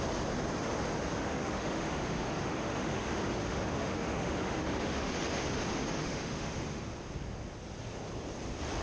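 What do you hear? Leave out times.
Sea surf breaking on a sandy beach: a steady rushing wash of waves that swells and falls back several times.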